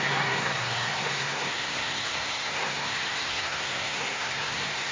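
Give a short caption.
Heavy rain falling steadily: a dense, even hiss.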